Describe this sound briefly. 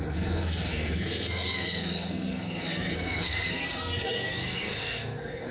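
A power tool working metal.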